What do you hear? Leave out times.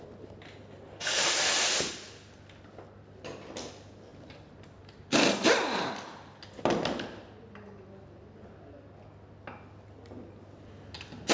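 Workshop tools in short bursts during a brake pad job.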